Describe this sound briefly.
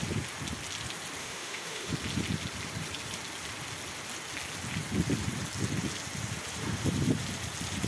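Heavy rain pouring down in a steady hiss.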